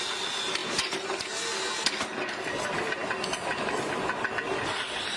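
Flywheel-driven mechanical power press running while steel scissor blanks are trimmed in its die: a steady machine noise with many sharp metallic clicks and knocks. The sound changes abruptly just before the end.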